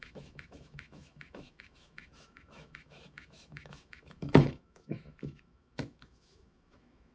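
Quick light clicking, about four to five ticks a second, as a circular polarizer filter is turned on a camera lens by hand. About halfway through comes one loud knock, then a few single handling clicks.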